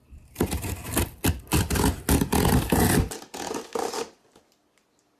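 A thin knife blade slicing through packing tape and plastic wrap along the seam of a cardboard box: a quick run of scratchy scraping strokes for about four seconds, stopping shortly before the end.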